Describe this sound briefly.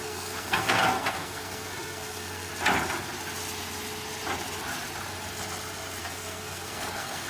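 Hitachi EX200 hydraulic excavator's diesel engine running steadily.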